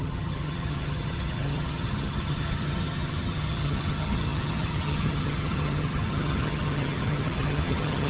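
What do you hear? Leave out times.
Steady aircraft engine noise: a continuous rumble with a heavy low end and faint sustained tones above it.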